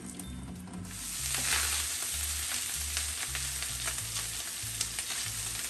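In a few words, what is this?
frying pan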